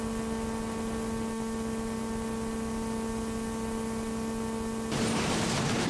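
A steady electrical hum, a low tone with a higher one above it. About four and a half seconds in, a louder uneven noise joins it.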